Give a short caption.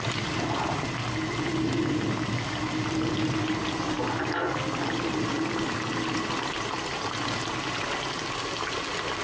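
Blended dried-chilli paste bubbling and sizzling in oil in a frying pan over low heat, with a spatula stirring and scraping against the pan now and then.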